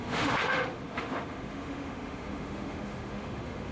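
An excavator running with a steady mechanical hum while its grapple handles steel I-beams. Just under a second in comes a short burst of metal clanking and scraping, and a smaller knock follows about a second in.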